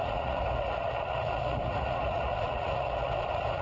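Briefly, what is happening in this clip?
Steady wind rush buffeting the microphone of a camera mounted on a road bicycle's handlebars as the bike descends a paved road at speed.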